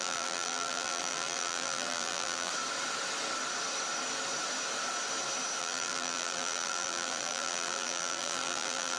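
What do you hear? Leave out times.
Steady rushing roar of a cement rotary kiln's burner flame firing, with constant high whistling tones above it.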